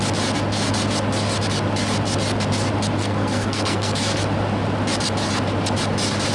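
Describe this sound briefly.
Bench polishing machine with its cloth wheel spinning and its motor humming steadily.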